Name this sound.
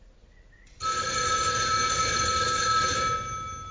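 telephone bell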